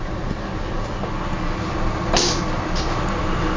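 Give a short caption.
Background soundtrack of the video.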